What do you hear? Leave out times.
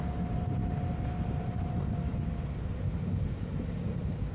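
Wind buffeting the microphone in a steady, gusting low rumble, mixed with the engine of a small harbour launch passing close by on the water.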